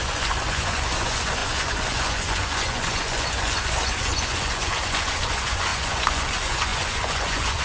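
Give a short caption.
Steady, even hiss of water with a low rumble underneath, unchanging throughout.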